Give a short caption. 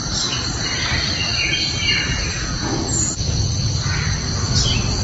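Outdoor ambience of a steady insect chorus shrilling in several high bands.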